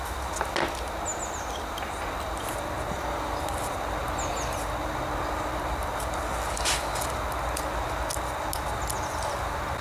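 Small metal lighter parts clicking as they are fitted with tape-wrapped pliers and fingers: one loud double click about half a second in, then several fainter ticks later on.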